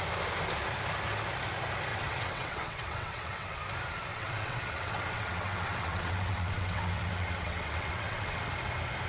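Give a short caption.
Compact utility tractor's diesel engine running steadily under load while it works brush, with a higher whine that rises and falls as the machine works.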